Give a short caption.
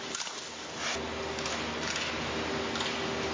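Skis scraping and hissing on the snow of an indoor slope, with scattered sharp knocks such as slalom poles being struck as skiers pass through the gates, over a steady machinery hum.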